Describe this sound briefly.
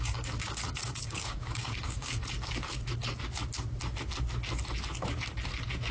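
Guinea pigs chewing celery stalks: a faint, rapid run of crisp crunching clicks and small snaps as the fibrous stalks are bitten and torn.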